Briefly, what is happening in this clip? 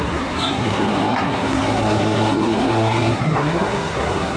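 Istobal M'Start rollover car wash at work: rotating brushes scrubbing a car amid spraying and running water, over a steady mechanical hum from the gantry, with a few brief knocks along the way.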